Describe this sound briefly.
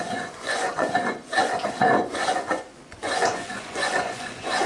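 Stone roller grinding cacao against a stone slab, rubbed back and forth by hand.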